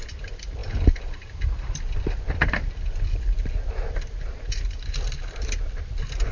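Metal carabiners and zipline rigging clinking and rattling in scattered, irregular clicks, over a steady low rumble.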